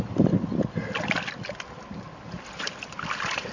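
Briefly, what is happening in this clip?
Hands sloshing and splashing through shallow muddy water in irregular strokes, feeling for fish by hand.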